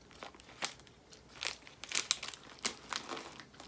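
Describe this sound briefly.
Jelly bean packaging crinkling as a hand rummages through it.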